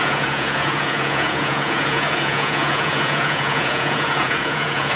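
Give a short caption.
Tractor-mounted borewell drilling rig's engine running at a steady drone, with water gushing and splashing out of the borehole around the drill pipe.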